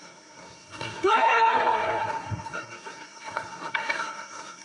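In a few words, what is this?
human voice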